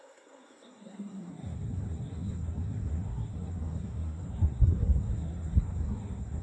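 Outdoor evening ambience: a faint, steady insect chirring high in pitch over a low rumble, with a few soft low thumps in the second half.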